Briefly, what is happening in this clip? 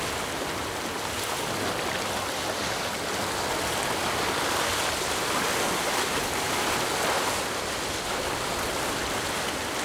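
Steady rush of choppy inlet waves and a motor yacht's bow spray and wake, with wind buffeting the microphone.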